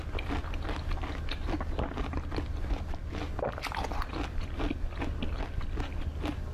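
Biting and chewing a block of ice frozen with pomegranate seeds: a steady run of crisp cracks and crunches, over a low steady hum.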